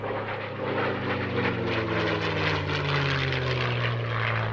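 P-51D Mustang's Merlin V-12 engine and propeller on a low display pass, growing louder over the first second, then the engine note falling steadily in pitch as the fighter goes past.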